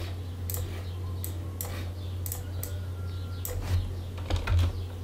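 Computer mouse and keyboard clicks: about seven sharp, scattered clicks, then a few duller knocks near the end that are the loudest sounds, over a steady low hum.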